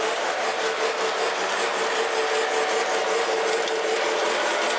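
Model Hudson steam locomotive running along the track toward the listener: a steady rolling, whirring noise with a steady motor hum.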